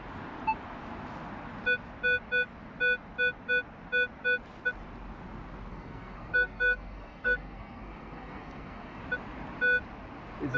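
Metal detector's target tone: short beeps, all at the same pitch, coming in runs of several at about three a second with pauses between. They are the signal of a buried metal target being located.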